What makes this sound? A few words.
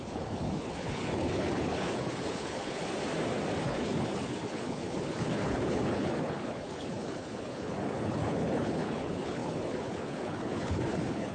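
ocean waves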